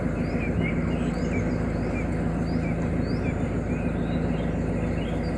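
Narrowboat's engine running steadily at cruising speed, a low even hum, with small birds chirping repeatedly from the canal-side hedges over it.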